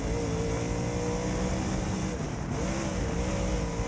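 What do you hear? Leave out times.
Dirt late model race car's V8 engine heard from inside the cockpit, running hard. Its pitch climbs steadily.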